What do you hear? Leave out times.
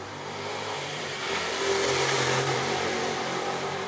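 A motor vehicle passing by.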